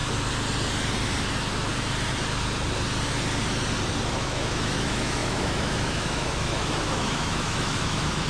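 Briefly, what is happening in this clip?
Steady hiss of snow foam spraying from a lance on a Karcher K4 pressure washer, over the constant motor-and-engine drone of the washer and the portable petrol generator powering it.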